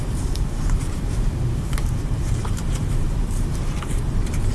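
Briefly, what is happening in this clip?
Paper being folded and creased by hand, with faint scattered crinkles and rustles over a steady low hum.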